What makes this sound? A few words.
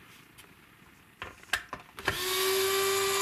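drill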